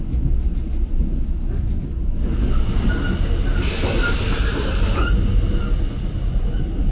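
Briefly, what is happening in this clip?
Steady low rumble and clatter of a Korail Mugunghwa passenger train running, heard from inside the carriage.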